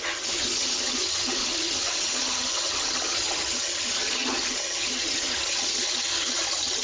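Bathroom tap running water into a sink: a steady hiss that starts just under half a second in and stops shortly before the end.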